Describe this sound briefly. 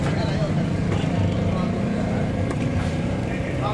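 Street-side butcher-shop din: a steady low rumble of road traffic with background voices, and a few sharp knocks of knives striking wooden chopping blocks.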